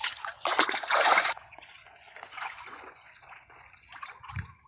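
Shallow seawater splashing and sloshing inside a wire-mesh fish corral, stirred by someone moving through it. A louder stretch of splashing in the first second and a half stops suddenly, leaving faint trickling and small splashes.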